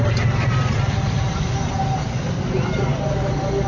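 Street background: a steady low traffic rumble with indistinct voices, and a short metallic clink about half a second in, from a steel spoon against the steel tins.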